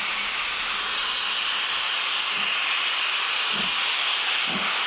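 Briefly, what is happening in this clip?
LSWR Urie S15 4-6-0 steam locomotive starting a train away from a standstill, its open cylinder drain cocks hissing loudly throughout.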